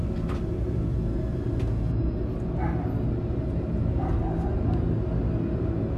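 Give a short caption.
A low, steady rumbling drone.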